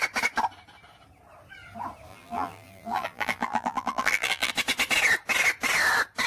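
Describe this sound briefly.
White-breasted waterhen calling.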